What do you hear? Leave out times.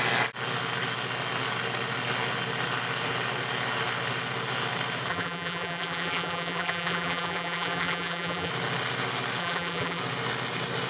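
Flux-core wire welder running beads on steel: a steady crackling, frying hiss over a low electrical hum, broken by edits.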